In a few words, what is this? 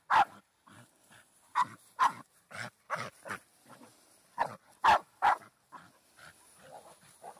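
dog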